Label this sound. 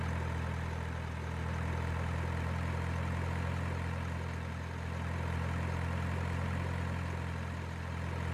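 truck engine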